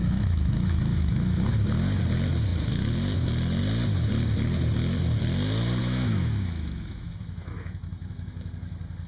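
ATV engine revving up and down as the four-wheeler pulls away through the mud, the note rising and falling several times. About six and a half seconds in it drops to a quieter, steady engine drone.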